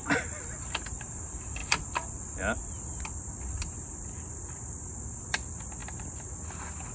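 Steady high-pitched chorus of crickets in the grass, with a few sharp clicks a couple of seconds apart as the air rifle is handled and readied.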